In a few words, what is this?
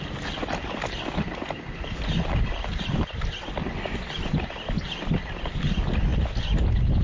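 wind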